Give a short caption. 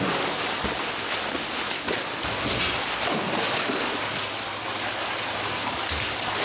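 Water gushing and splashing steadily into a fish-farm tank.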